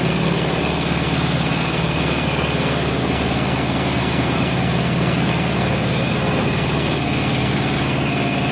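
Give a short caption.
Industrial carpet-washing machine.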